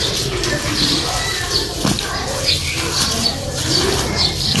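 Hands mixing wheat straw into wet clay mud: faint handling noise, with two short sharp clicks, about two seconds in and near the end.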